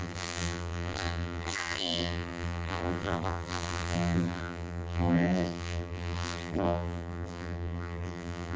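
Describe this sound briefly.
Kitchen utensils and dishes clinking and knocking now and then against a pan.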